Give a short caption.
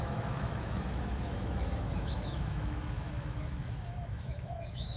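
A Chihuahua sniffing rapidly at a car's front bumper, with a couple of low thumps.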